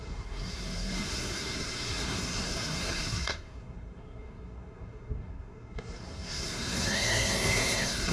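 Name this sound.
cordless drill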